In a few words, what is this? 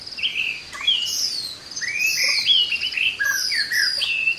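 birds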